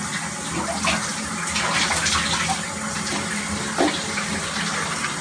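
Shower running steadily, water spraying into the tub with scattered splatters. A voice starts just before the end.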